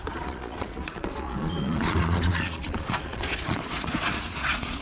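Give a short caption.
Cardboard phone box and its inner tray handled up close: rustling and scraping with a run of small clicks and crinkles as it is opened and searched.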